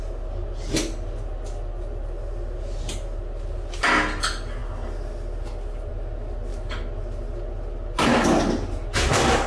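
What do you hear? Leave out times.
Scattered sharp knocks and clicks as tools and small items are handled and set down on a tiled floor.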